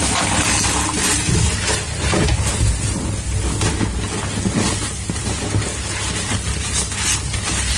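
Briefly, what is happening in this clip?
Soap-soaked foam sponges, cut from mattress foam, squeezed and squished by gloved hands in thick suds: wet squelching and crackling foam.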